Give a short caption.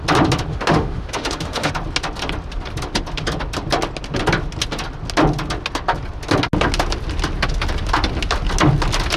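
Very large hailstones pelting a moving vehicle in a dense, irregular patter.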